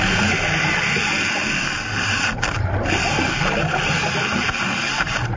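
Hydraulic chainsaw running underwater, its chain cutting through a submerged wooden post. A steady mechanical noise with a dense hiss that dips briefly a few times.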